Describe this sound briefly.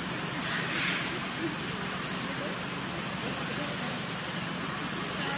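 Steady, high-pitched chorus of insects trilling in the vegetation.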